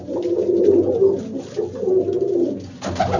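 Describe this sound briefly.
Several domestic pigeons cooing over one another without pause, low and wavering.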